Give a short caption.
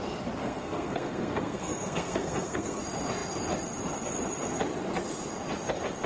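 Train of new Sotetsu 20000 series cars, hauled by an EF66 electric locomotive, rolling past at low speed, its wheels clicking over the rail joints.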